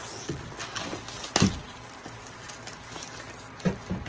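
Hands handling a vinyl LP jacket and its plastic wrapping: soft rustling and a few light taps, with one sharp click about one and a half seconds in.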